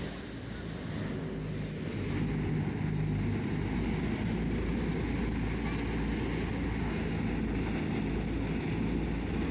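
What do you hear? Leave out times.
Samrat threshing machine running steadily while green mustard plants are fed in and threshed, its drum and blower making a continuous mechanical noise over the drone of the tractor engine that drives it.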